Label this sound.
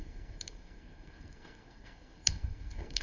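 lock pick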